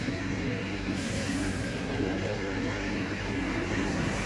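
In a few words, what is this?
boat engine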